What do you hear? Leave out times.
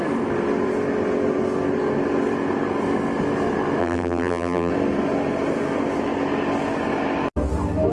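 A steady machine drone, with people's voices over it.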